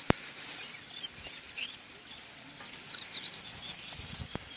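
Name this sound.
bird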